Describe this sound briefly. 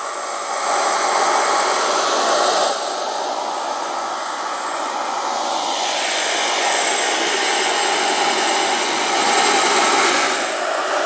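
Jet engine of a large radio-controlled model Canadair CT-114 Tutor, running loud with a high whine.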